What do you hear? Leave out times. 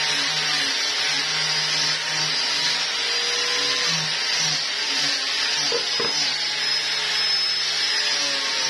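Electric angle grinder with a sanding disc running continuously and sanding a carved sonokeling (Indian rosewood) ashtray, its motor whine dipping and rising in pitch as the disc is pressed into and eased off the wood, over a steady rough rasp of abrasive on wood.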